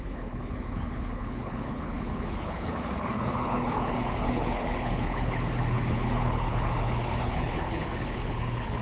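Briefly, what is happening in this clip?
CrossCountry Class 170 Turbostar diesel multiple unit running along the platform, its underfloor diesel engines humming steadily with wheel and rail noise.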